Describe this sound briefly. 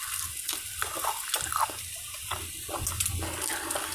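Chewing and crunching of crisp dosa eaten close to the microphone: many small, sharp, irregular clicks and crunches, fairly quiet.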